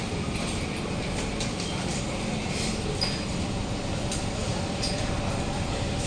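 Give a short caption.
Kawasaki C151 metro train standing at a station platform during boarding: a steady hum from the train mixed with the shuffle and bustle of passengers stepping aboard, with a few light clicks and knocks.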